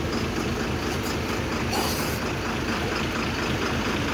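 A vehicle engine running steadily, with a brief high hiss about two seconds in.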